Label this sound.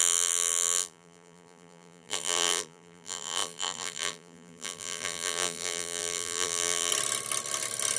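wood lathe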